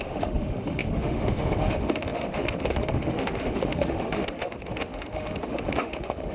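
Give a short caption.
Orbea downhill mountain bike riding fast over a rocky, leaf-covered trail: tyres crunching over rocks and dry leaves, and the bike rattling and knocking continuously over the bumps.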